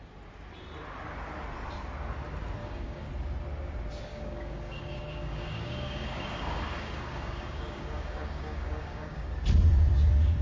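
City road traffic: cars and buses passing on a busy street, fading in at the start. A sudden, much louder low rumble comes in near the end.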